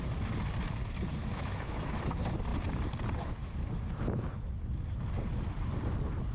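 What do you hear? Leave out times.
Wind buffeting the action-camera microphone during a fast mountain-bike descent, over the steady rumble of knobby tyres rolling on loose dirt and gravel.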